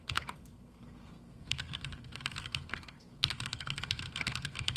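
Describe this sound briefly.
Typing on a TX1800 custom mechanical keyboard with Cherry MX Black linear switches lubed with Krytox 105, a brass plate and Signature Plastics DCS keycaps.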